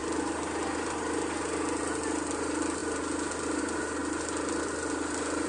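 Borewell drilling rig running steadily: engine and air-driven drilling hammer at work while compressed air blows water and mud up out of the borehole, the sign that the bore has struck water.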